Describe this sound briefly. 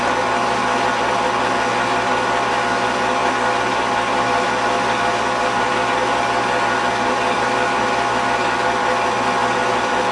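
Steady mechanical whir with a constant hum, holding an even level without change.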